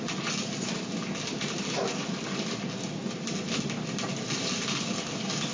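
Tomato stew frying gently in a covered steel pot: a faint, steady sizzle with light pops.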